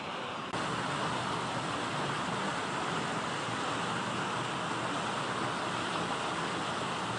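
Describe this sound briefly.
Steady outdoor rushing noise with no distinct events.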